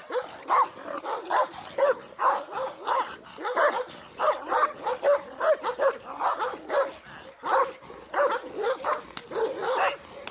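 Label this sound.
dog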